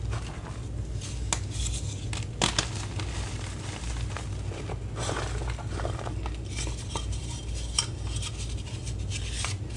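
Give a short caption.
Reformed gym chalk blocks, made of gym chalk, cornstarch, acetone and citric acid, snapped in half and crushed between the fingers: crisp crunching and crumbling.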